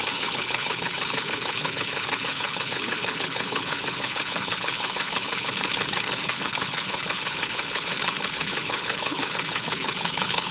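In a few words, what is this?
steam engine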